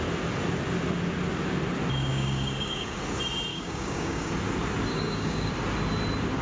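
Steady road traffic noise with engines running, and two short faint high beeps about two and three and a half seconds in.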